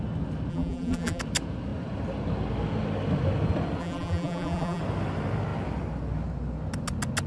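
Road traffic: a motor vehicle's engine hum and tyre noise swell as it passes and then fade. Two quick runs of about four sharp ticks come about a second in and again near the end.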